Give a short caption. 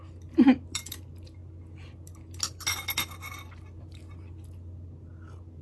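Close chewing of a mouthful of instant ramen noodles, with faint wet clicks throughout over a steady low hum.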